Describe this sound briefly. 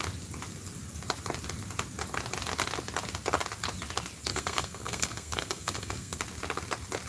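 Light rain: scattered, irregular drops ticking and pattering faintly on the fabric of a patio umbrella overhead, over a low steady rumble.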